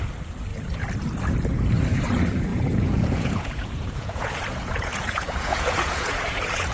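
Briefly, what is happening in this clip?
Small waves lapping and washing onto a sandy shore, each wash a soft rising and falling hiss, three or so in turn, over a steady low rumble of wind on the microphone.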